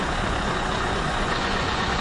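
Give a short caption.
Scania R500's V8 diesel engine running steadily at low revs.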